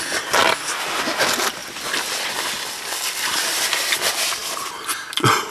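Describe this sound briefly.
Eating noodles: a steady rustle of handling with a few sharp knocks of utensils on the dish.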